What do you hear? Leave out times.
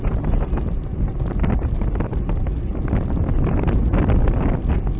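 Wind buffeting the microphone of a bicycle-mounted camera while riding, with a steady low road rumble.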